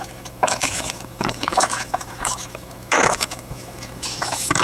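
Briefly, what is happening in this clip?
Football trading cards being handled and moved by hand.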